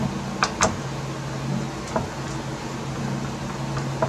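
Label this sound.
screwdriver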